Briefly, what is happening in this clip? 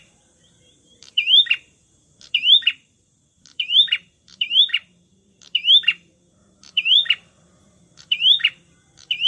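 A prenjak songbird's call, played as a bird-lure recording.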